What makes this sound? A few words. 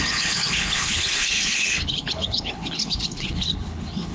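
bird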